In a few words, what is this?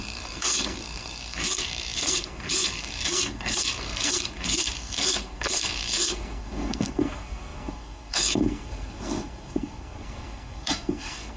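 servo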